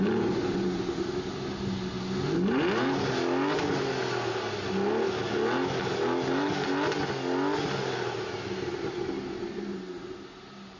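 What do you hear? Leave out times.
Aston Martin DB9 Le Mans Edition's 5.9-litre V12 being revved through its twin exhausts.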